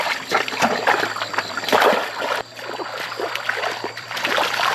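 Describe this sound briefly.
Engine-driven water pump running steadily.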